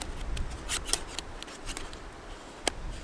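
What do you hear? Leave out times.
Sharp plastic clicks and short scrapes of a telephoto lens being handled on a tripod-mounted camera, as a lens hood or cap is fitted to its front.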